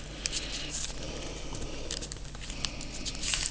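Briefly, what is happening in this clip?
Origami paper rustling and crinkling as the flaps of a half-folded crane are folded in and creased flat by hand, with many small crackles as the folds are pressed down. The paper is now thick and stiff to fold.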